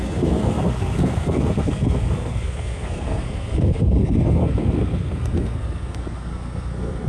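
Wind buffeting the microphone: a gusty low rumble that surges and fades, with its strongest gust about halfway through.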